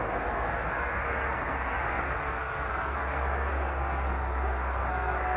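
Tanker truck's diesel engine running steadily as the truck pulls forward, a continuous low sound with no sharp events.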